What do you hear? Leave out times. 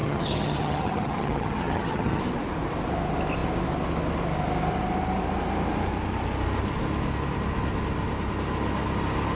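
Rental go-kart running flat out around an indoor track, heard from a camera mounted on the kart: a steady motor note that rises and falls in pitch with speed through the corners, over a continuous rumble of tyres and chassis.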